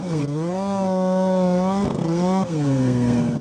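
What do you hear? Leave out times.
Ski-Doo snowmobile engine revving up and down again and again as the throttle is worked.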